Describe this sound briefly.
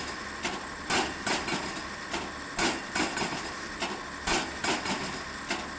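Piling rig's hammer striking the top of a pile in a steady, even rhythm of heavy blows, driving the pile into the ground, over the rig's engine running steadily.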